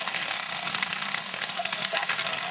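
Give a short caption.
Several racing kart engines running at speed as sprint karts lap the track, their overlapping engine notes blending into one continuous, loud sound.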